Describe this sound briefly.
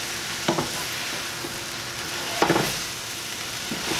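Vegetables sizzling in a hot stir-fry pan on a gas burner, a steady hiss with steam coming off. A spatula stirs and tosses them, knocking against the pan a few times.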